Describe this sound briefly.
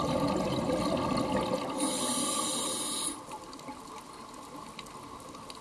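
A scuba diver breathing through a regulator underwater.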